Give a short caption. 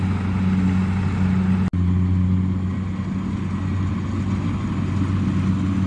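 Kubota DC-70 Plus rice combine harvester's diesel engine and machinery running at a steady drone as it cuts rice.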